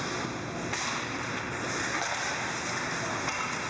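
Ice hockey game ambience in an indoor rink: a steady noisy din of play on the ice with a few faint knocks.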